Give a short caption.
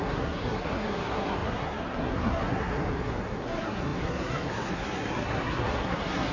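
Sea surf breaking and washing through the shallows, with wind buffeting the microphone.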